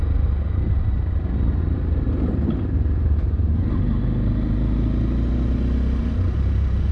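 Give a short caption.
Zongshen Cyclone RX1 motorcycle engine running steadily at low speed as the bike is ridden slowly, heard from the rider's seat together with road and wind noise.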